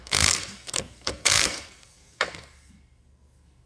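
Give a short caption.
Cordless power driver driving the bolts of an aluminum V-block clamped in a vise.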